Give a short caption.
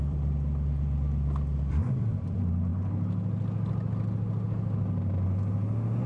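1968 Corvette's small-block V8 with chambered dual exhaust, heard from inside the car while it is driven.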